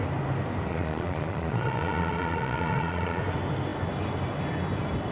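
Steady outdoor urban background noise with a low hum. About two seconds in, a held high-pitched tone with overtones sounds for a second or two, then fades.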